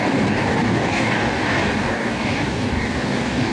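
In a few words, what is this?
passenger train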